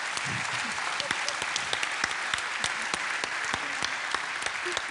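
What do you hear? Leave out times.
Audience applauding.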